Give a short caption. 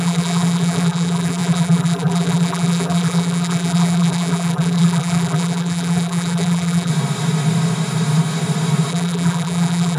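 Hundreds of Aragonese Holy Week drums, snare-type tambores and big bombos, beaten together in one continuous roll: a loud, dense, steady rumble with no separate beats, heaviest in the low boom of the bass drums.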